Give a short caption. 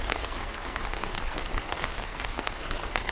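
Steady rain falling, with many separate drops heard as small ticks over an even hiss.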